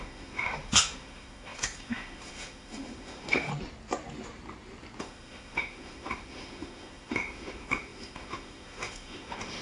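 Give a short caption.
A person chewing a slice of thin-crust pizza.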